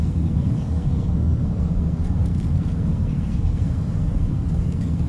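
A steady low hum, with faint short bird chirps scattered over it.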